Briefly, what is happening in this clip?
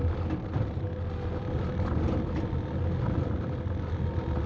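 Skid steer's diesel engine running steadily as the machine drives pushing a scraper pan attachment, with a strong low hum and a few faint rattles and clicks.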